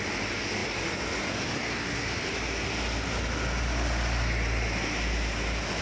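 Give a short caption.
Road traffic in rain: a steady hiss of rain and tyres on wet asphalt, with the engines of passing cars and motorbikes swelling and fading.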